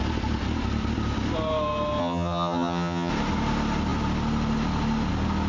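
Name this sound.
UTV engine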